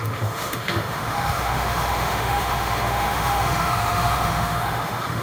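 Homemade dry-aging mini fridge running with a faint, steady low hum and a thin steady whine, with a light click about a second in as its door is handled.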